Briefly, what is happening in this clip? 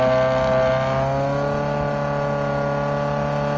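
Ferrari 360 Challenge race car's mid-mounted V8 idling.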